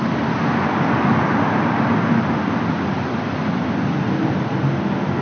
Sounds of traffic under a railroad bridge in Ridgewood, Queens.
United States, March 2022